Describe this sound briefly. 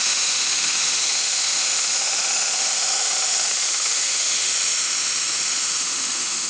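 Lathe running steadily while its cutting tool finishes the round wooden back plate of a kite reel, a continuous machine noise with a faint whine that drifts slightly in pitch.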